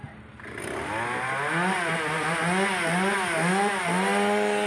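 Chainsaw cutting a banyan tree branch: the engine revs up about half a second in, its pitch dipping and recovering about twice a second under the load of the cut, then holds steady and winds down near the end as the throttle is released.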